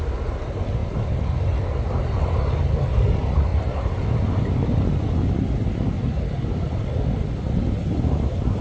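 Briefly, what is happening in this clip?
Wind buffeting the microphone as a steady, flickering low rumble.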